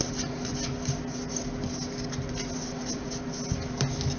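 Baseball trading cards flipped through by hand, with soft scratching and sliding of card against card and light ticks as each card is moved to the back of the stack. A faint steady hum runs underneath.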